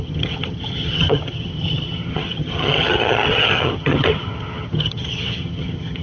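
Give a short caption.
Paper sheets sliding and rustling on a wooden tabletop as they are gathered up, with a few knocks.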